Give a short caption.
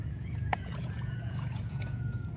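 Kitchen knife cutting peanut worms on a wooden cutting board: a few sharp taps of the blade on the board and short scraping strokes, over a steady low rumble.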